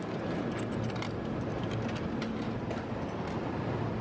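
Coins fed one by one into a vending machine's coin slot, several short clicks as they drop in, over a steady loud din of station noise with a low hum.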